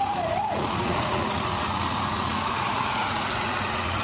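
Monster truck engines running steadily, a thick continuous engine noise over the track.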